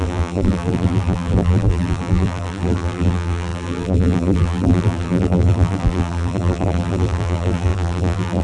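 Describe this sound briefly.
Low, irregular gusts of rumble on the microphone, like air buffeting it, with no clock ticking to be heard.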